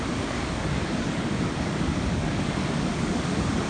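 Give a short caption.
Surf breaking on a rocky shore, a steady rush of waves, with wind buffeting the microphone.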